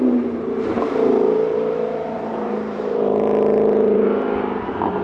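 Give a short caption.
Subaru Impreza competition cars' flat-four engines running and being revved.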